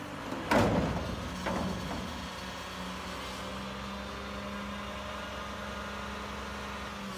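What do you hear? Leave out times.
Mack garbage truck with a Curotto-Can front-loader attachment, its engine running as it pulls up to a cart.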